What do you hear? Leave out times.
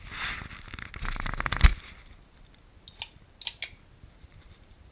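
Handling noise from a body-worn action camera: rustling of clothing and gear with scattered clicks and knocks.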